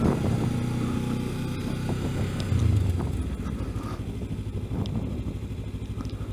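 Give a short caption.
Kawasaki Ninja 300's parallel-twin engine riding at low speed.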